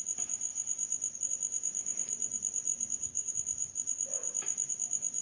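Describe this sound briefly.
A cricket chirping steadily, one high note pulsing fast and even, over faint scrapes of a metal ladle stirring onions in a metal kadai.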